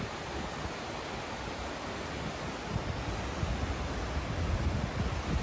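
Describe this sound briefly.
Waterfall and the creek below it rushing steadily, an even wash of water noise.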